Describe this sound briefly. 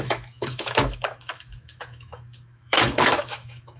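Clear plastic packaging tray crinkling and crackling in quick irregular snaps as an action figure is worked out of it.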